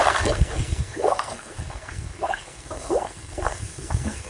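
Mud volcano bubbling: gas bubbles burst through wet mud in a string of soft plops and gurgles, each rising in pitch, two or three a second, the loudest just after the start.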